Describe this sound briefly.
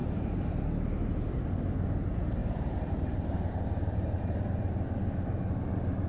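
Steady low rumbling noise of wind buffeting an action-camera microphone, with no distinct clicks or tones.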